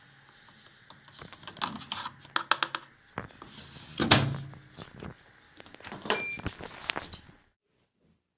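The plastic detergent dispenser drawer of a Siemens front-loading washing machine being handled and pushed shut: a run of plastic clicks and rattles, a louder sliding knock, then more clunks. The sound cuts out about a second before the end.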